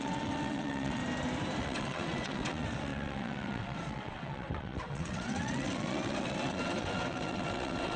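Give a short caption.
1972 LOED 552 forklift's 318 V8 gas engine running, its pitch falling and rising several times as the machine is driven and throttled.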